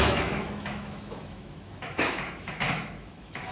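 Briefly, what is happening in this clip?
A series of sharp knocks and bumps.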